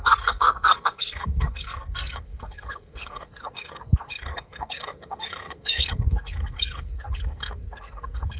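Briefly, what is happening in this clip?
Chukar partridges calling in a rapid run of repeated clucking notes.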